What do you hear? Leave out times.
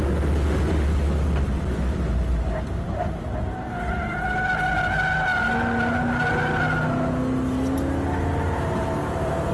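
Lincoln Mark VIII's V8 running hard at high revs, heard from inside the cabin, its pitch rising and falling with throttle.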